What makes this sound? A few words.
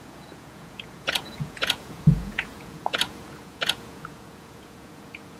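clicks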